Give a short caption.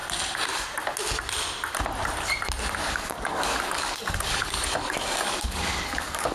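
Table tennis rally: the ball clicks quickly and repeatedly off the bats and the table.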